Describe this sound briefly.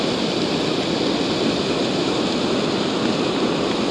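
Steady rush of water pouring over a spillway weir.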